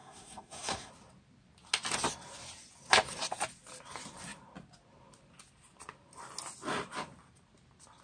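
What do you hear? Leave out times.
Paper banknotes rustling and a clear plastic zip pouch crinkling as bills are handled and slid into the pouch in a ring binder. The sound is quiet and comes in short, scattered bursts of crackle and rustle.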